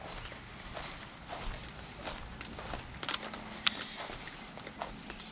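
Footsteps walking across a grass lawn at a steady pace, about one step every two-thirds of a second, with two sharp clicks about three and a half seconds in.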